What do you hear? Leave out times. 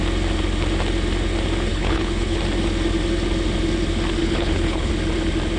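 Steady engine drone with road and wind noise, heard onboard a vehicle cruising in a group of motorcycles.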